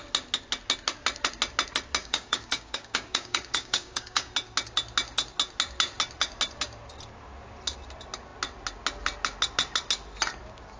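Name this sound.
metal clicking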